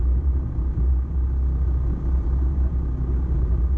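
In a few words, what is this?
pickup engine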